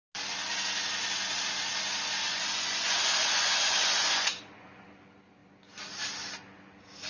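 Cordless drill spinning a hook-and-loop sanding disc against an alloy wheel's rim to sand off curb rash: a steady motor whir with a sanding hiss. It stops about four and a half seconds in and starts again near the end.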